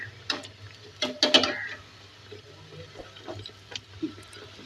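Metal tongs clicking and clinking against a steel kadai while turning bread pakoras in hot oil. The loudest clatter, with a short metallic ring, comes about one and a half seconds in, over the faint sizzle of the frying oil.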